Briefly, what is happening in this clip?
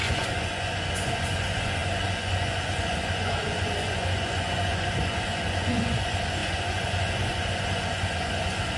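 Shallot and herb liquid for béarnaise simmering in a stainless steel skillet over a gas burner, being reduced.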